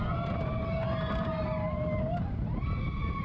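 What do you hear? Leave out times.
Gerstlauer junior roller coaster train running along its steel track.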